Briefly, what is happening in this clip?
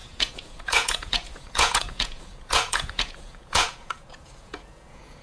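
Crosman 2100 Classic multi-pump air rifle being pumped.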